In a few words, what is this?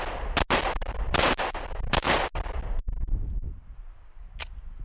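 pistol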